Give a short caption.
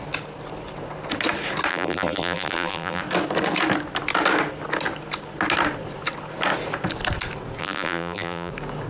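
Close-miked eating sounds: a person chewing.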